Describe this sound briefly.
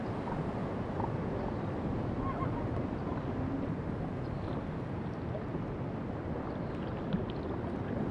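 Sea water lapping and splashing against a stand-up paddleboard, with wind on the microphone, a steady wash full of small splashes.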